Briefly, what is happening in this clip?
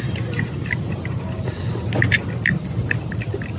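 Metal parts of a rusty overlock sewing machine clicking and clinking as they are handled.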